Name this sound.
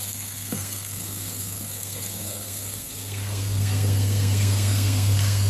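noise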